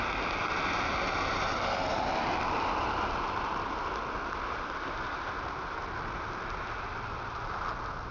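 A car passing close by on the road, its tyre and engine noise swelling to a peak about one and a half to two and a half seconds in and falling in pitch as it goes by, then fading into steady distant traffic noise.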